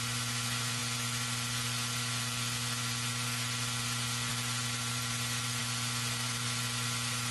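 Steady low electrical hum under a constant hiss.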